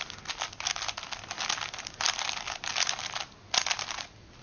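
A 3x3 Rubik's cube being scrambled by hand: rapid turns of its plastic layers making quick runs of clicks and rattles, which stop about four seconds in.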